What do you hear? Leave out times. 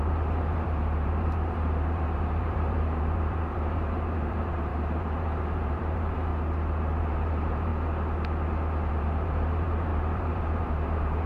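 A car being driven: a steady, unbroken drone of engine and tyre noise with a strong low hum.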